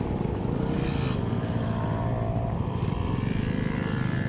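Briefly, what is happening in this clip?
Several two-stroke moped engines running together, their pitches rising and falling as they rev, with their sounds overlapping.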